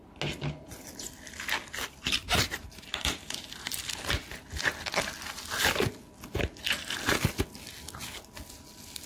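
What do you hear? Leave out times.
Hands working slime and clay.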